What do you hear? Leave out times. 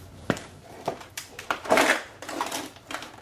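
Irregular clicks, knocks and rattles of a thin aluminium TV bezel frame being worked loose and lifted off an LCD panel assembly by hand.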